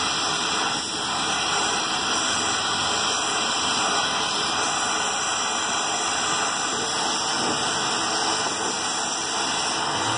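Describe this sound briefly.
Gas welding torch flame burning with a steady hiss while a metal lota is joined, with a few light clicks of metal now and then.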